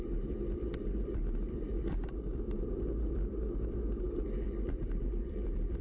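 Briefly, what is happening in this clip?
Steady rumble of wind buffeting the microphone and bicycle tyres rolling on asphalt during a ride, with a few faint ticks.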